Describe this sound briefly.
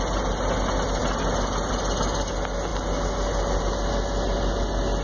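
Ditch Witch JT60 horizontal directional drill rig running during a hard-rock bore with a compressed-air down-hole hammer: a loud, unbroken mechanical din of diesel engine and machinery with a low steady drone underneath.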